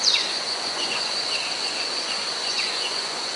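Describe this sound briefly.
Outdoor insect chorus: a steady high-pitched drone.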